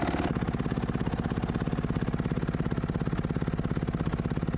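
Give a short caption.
2020 Kawasaki KX250's four-stroke single-cylinder engine running through a Pro Circuit Ti-6 titanium full exhaust system, idling steadily.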